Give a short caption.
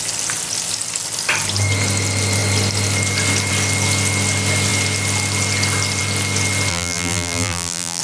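Cornstarch-and-egg-coated tofu deep-frying in oil in a wok, not on high heat: a steady sizzle.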